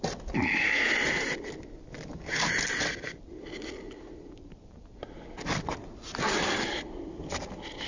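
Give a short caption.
Footsteps crunching and scuffing over loose rock and debris on a mine floor, in uneven steps.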